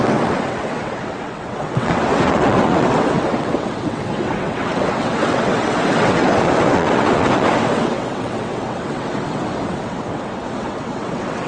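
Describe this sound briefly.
Small waves breaking and washing up a sandy beach.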